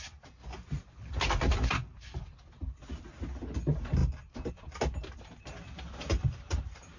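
Irregular knocks and clicks, with the sharpest knock about one and a half seconds in.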